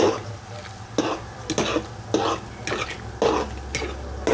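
A utensil stirring ramen noodles in a pot, scraping against the pot in about seven short, sharp strokes at an uneven pace.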